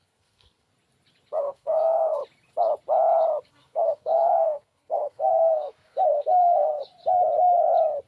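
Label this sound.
dove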